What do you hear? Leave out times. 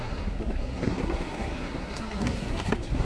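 Mountain bike rolling fast down a dirt singletrack: a steady rush of tyre noise and wind over the handlebar-mounted camera, with a few sharp clicks and rattles from the bike.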